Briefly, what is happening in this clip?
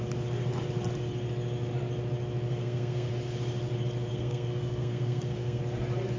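A steady low machine hum with a few faint ticks over it.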